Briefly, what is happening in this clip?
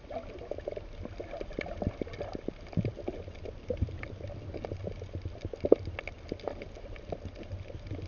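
Underwater sound picked up through a camera housing: muffled gurgling and sloshing water.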